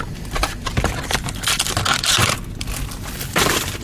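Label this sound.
card pack wrapper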